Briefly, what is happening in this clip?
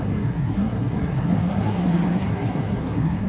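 Car interior noise while driving in town: the engine's steady low hum and tyre and road noise inside the cabin, swelling a couple of times.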